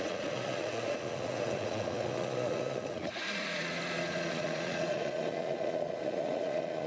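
Countertop blender motor running steadily, churning a thick mix of leaves, fruit and milk. About halfway through, its pitch jumps up and then slowly settles lower.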